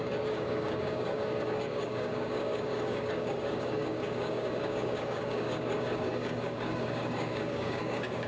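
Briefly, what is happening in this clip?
Enco 9x20 metal lathe running steadily, its motor and gears giving a constant multi-tone whine, while a parting tool is fed in to cut off a small metal part.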